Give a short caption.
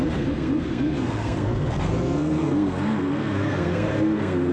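On-board sound of a motocross bike's engine, revving up and down again and again as the rider accelerates, shifts and backs off through the corners.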